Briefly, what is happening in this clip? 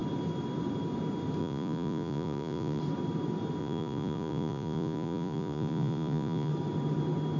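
Cabin noise of an ATR-72's turboprop engine and spinning propeller heard from a seat right beside the nacelle.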